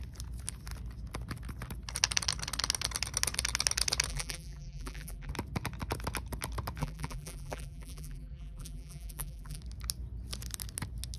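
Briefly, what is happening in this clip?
Clear plastic wrap on a small blind-box toy package crinkling and crackling as fingers pick and peel at it, in many short irregular crackles.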